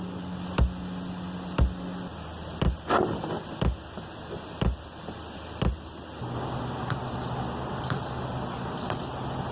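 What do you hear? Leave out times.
Truck's car-audio speakers playing a polarity-test pulse signal.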